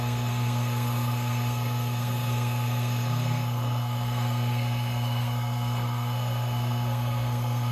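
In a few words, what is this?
espresso machine pump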